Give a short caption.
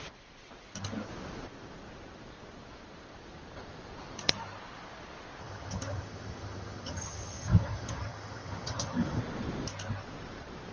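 About a dozen sharp clicks, scattered and often in quick pairs.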